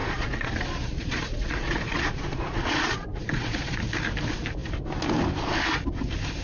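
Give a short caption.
Soft, dusty concrete being crushed and kneaded by hand in a bucket of damp grit, giving irregular gritty crunching and scraping.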